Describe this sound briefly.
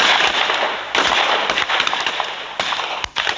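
A squad of pistol shooters firing at the same time in a timed field-shooting series.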